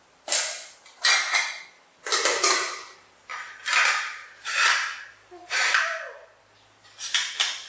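Dishes being handled: a run of sharp clinks and knocks as rice is served onto ceramic plates with a paddle, the plates are set down on a hard floor, and a spoon knocks against a bowl. The knocks are irregular, roughly one every second.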